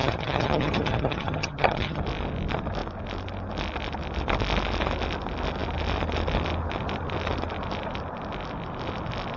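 Wind rushing over the microphone while riding a bicycle, mixed with the noise of street traffic. A sharp click comes about one and a half seconds in.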